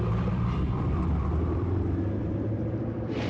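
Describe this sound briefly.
Twin-turbo LT2 V8 of a C8 Corvette running at low revs through its titanium cat-back exhaust, a deep steady rumble.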